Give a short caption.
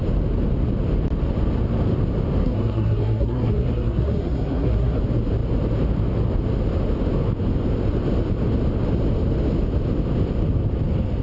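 Steady rush of wind and road noise from a car driving at speed, picked up by a microphone mounted on the outside of the body, with engine sound underneath.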